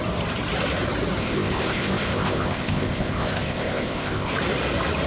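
Steady water noise, with light sloshing and dripping as a person in a wetsuit climbs a pool ladder out of the water.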